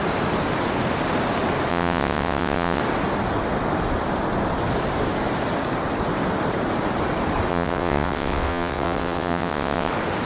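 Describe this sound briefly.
Steady rush of river whitewater heard from a kayak on the water.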